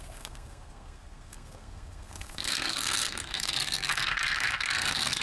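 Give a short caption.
A single light tap.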